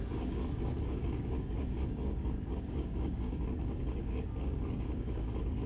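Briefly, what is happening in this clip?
Steady low rumble of a car being driven, engine and road noise running evenly without clear revving.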